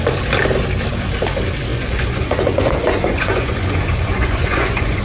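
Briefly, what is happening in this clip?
Small hard objects clattering and clicking irregularly as they are handled, over a low steady hum.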